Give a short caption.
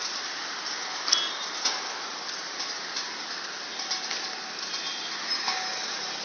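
Steady road and wind noise of a moving vehicle, with scattered rattles and clicks.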